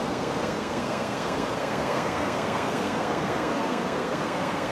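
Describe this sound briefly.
Heavy surf breaking: a steady rush of wave noise.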